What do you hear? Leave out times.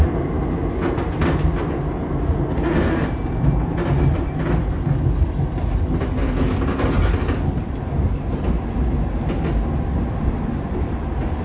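A Cologne light-rail car running, heard from inside the car: a steady rumble of wheels and running gear on the rails, with scattered clicks and knocks and a couple of brief faint squeals.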